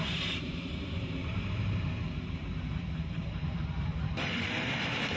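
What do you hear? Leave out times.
Car engines revving hard with tyres spinning and squealing in a burnout. Later engines climb in pitch as cars accelerate away, and the sound changes abruptly a few times.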